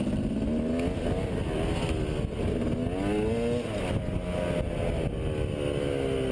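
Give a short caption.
Off-road dirt bike engine under way on a trail, its pitch rising and falling over and over as the throttle is opened and closed and gears change.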